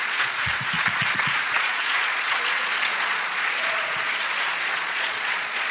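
A congregation applauding, a steady dense clapping. A quick run of low thumps comes about half a second in.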